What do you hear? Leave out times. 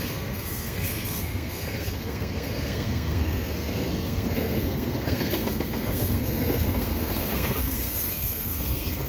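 Double-stack container well cars of a fast CP intermodal freight train passing close by on a tight curve.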